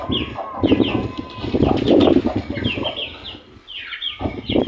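Young Aseel chickens peeping in quick, short falling chirps, over and over, mixed with louder low, rough rustling sounds that come and go.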